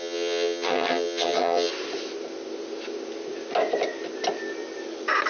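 A few short metallic clicks and knocks of a hand tool working on a kitchen sink's drain fitting, a cluster about a second in and two more near the end, over a steady low hum.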